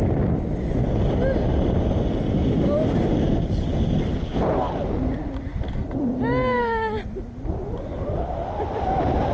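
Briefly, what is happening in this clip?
Wind rushing and buffeting over the action camera's microphone in paragliding flight, a loud, steady rumble.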